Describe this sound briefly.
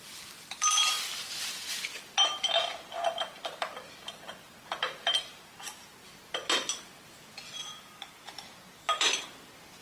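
Small glass spice jars clinking against one another and against a bamboo tray as they are unpacked and set out: a dozen or so sharp, irregular clinks, several with a short ring.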